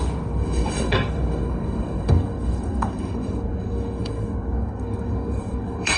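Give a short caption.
Serving spoon scraping and tapping on a dish and plate as rice is spooned out.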